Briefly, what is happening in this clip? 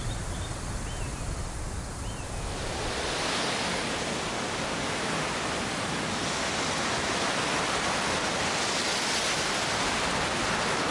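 A layered nature soundscape: birds chirp and sing over a steady hiss.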